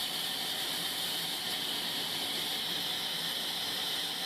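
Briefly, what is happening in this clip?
Horizontal band sawmill running, its blade cutting lengthwise through a log: a steady, unchanging hissing whine, strongest in the high range.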